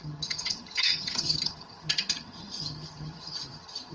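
Screwdriver undoing the screw of a plastic three-pin mains plug, with a few light clicks and scrapes of plastic and cable being handled, the sharpest about a second in.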